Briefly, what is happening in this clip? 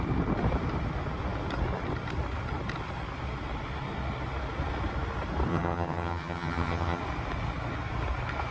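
Small motorcycle engine running steadily on the move, mixed with wind and rumble from a rough, dusty dirt road.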